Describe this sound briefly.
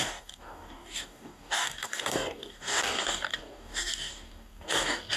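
Footsteps crunching through dry fallen leaves on a steep forest path at a walking pace.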